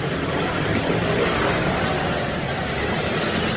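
Steady low background rumble, with a faint click about a second in.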